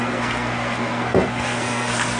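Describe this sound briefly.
Paper towel wiping a countertop in repeated short strokes over a steady low hum.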